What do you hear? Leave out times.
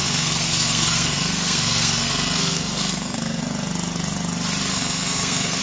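Tielbürger walk-behind weed brush running steadily on its small engine, its rotating wire brush scraping weeds out of the joints between paving stones with a loud hiss.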